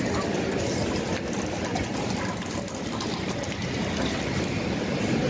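Wind and rain buffeting a handheld microphone outdoors: a loud, steady rumble with a rushing hiss on top.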